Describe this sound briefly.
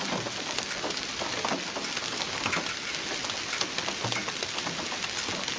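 Heavy rain falling onto a flooded paved courtyard: a steady, dense hiss full of small sharp drop impacts and splashes on standing water.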